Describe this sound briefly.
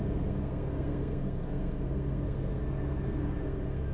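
Agusta AW119 single-turbine helicopter running at full rotor speed, heard from the cockpit with the doors open.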